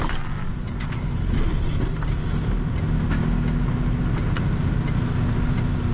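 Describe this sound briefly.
Lorry diesel engine running steadily at low revs while the truck crawls around tight bends.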